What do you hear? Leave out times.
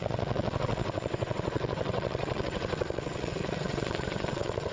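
Two Eurocopter Tiger attack helicopters flying past, their rotors making a rapid, even beat.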